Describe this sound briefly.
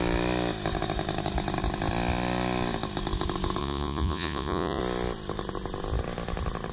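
ATV engines running on a rough dirt trail. The engine note rises and falls in about six revs as the throttle is opened and eased off.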